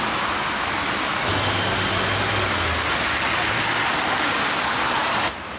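Road traffic noise with a steady hiss. A vehicle's low engine hum passes through the middle. The noise drops abruptly about five seconds in.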